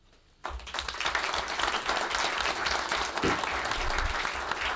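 Applause from a room of people clapping, starting suddenly less than a second in after a short silence and going on strongly.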